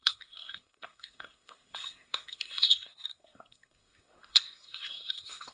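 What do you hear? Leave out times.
Close-up eating sounds: a spoon clinking and scraping in a glass of creamy drink, with chewing and sipping from the glass. Short sharp clicks and mouth noises come irregularly throughout.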